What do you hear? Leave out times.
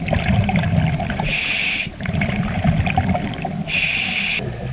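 Scuba breathing through a regulator, heard underwater.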